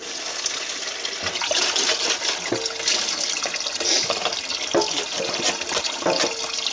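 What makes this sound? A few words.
water tap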